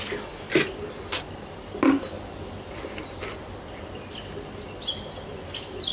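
A few sharp knocks and a heavier thump, the loudest about two seconds in, from black plastic plant pots being handled and set onto a stacked strawberry tower. Birds chirp faintly in the background toward the end.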